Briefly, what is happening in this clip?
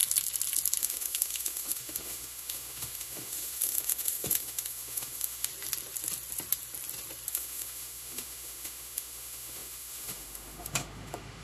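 Jeolpyeon (patterned rice cakes) frying in oil in a pan, sizzling and crackling steadily, with a few taps of wooden chopsticks turning them.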